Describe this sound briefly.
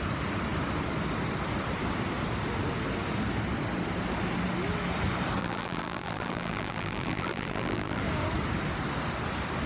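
Rough surf surging and breaking over basalt rocks, a steady roar of churning water with wind buffeting the microphone.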